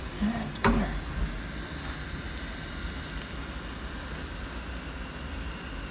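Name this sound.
watering can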